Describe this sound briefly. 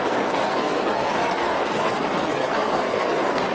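Steady rushing noise of wind and wind-driven waves washing along a rocky shore, unchanging throughout.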